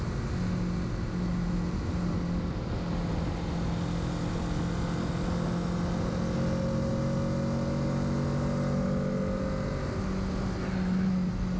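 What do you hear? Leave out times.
Kawasaki Z650 parallel-twin engine running under way at a fairly steady speed, its pitch rising and dipping slightly, over a constant rush of wind and road noise.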